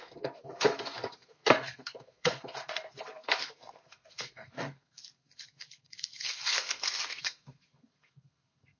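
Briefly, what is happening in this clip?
Hands tearing open a hockey card box and its wrapped packs: cardboard and wrapper rustling and ripping.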